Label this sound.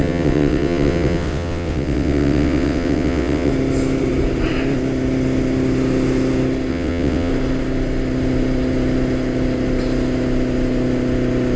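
motorcycle engine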